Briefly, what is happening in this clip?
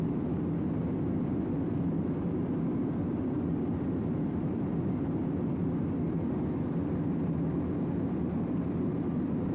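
Steady cabin noise of a jet airliner in flight: an even, low rush of engine and airflow noise that does not change.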